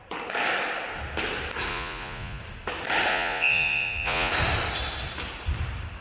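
Squash rally: the ball cracks off rackets and the court walls about every second or so, each hit ringing in the enclosed court. Short high squeaks of sneakers on the wooden floor come in the middle, along with low footfall thuds.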